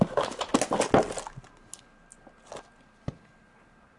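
Plastic shrink-wrap crinkling and cardboard clicking as a sealed Upper Deck hockey card blaster box is opened by hand, busiest in the first second and a half with one sharper click. It then goes mostly quiet, with a few faint ticks and a single knock about three seconds in.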